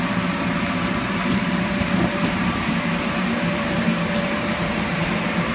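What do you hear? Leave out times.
Electric blower of an inflatable bounce house running, a steady drone that keeps the structure inflated.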